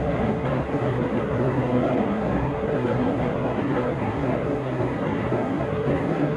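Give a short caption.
Cabin noise of a Dash 8-Q400's Pratt & Whitney PW150A turboprops running steadily at taxi power: an even drone made of several steady low propeller tones over a rumble.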